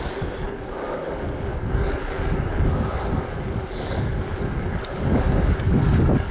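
Wind buffeting the microphone of a camera riding on a mountain bike as it rolls along an asphalt road, a gusty low rumble that swells about five and a half seconds in.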